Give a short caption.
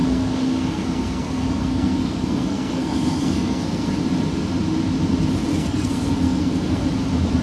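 Inside an Alstom Citadis Spirit light rail car running on the Confederation Line: a steady rumble of wheels on rail with a low hum.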